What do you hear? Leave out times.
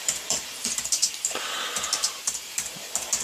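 Typing on a thin, low-profile wired computer keyboard: quick runs of light key clicks broken by short pauses.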